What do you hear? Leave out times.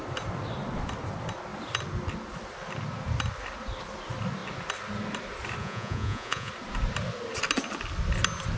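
Low, gusty rumble of wind on the microphone, with scattered light clicks and a faint steady hum.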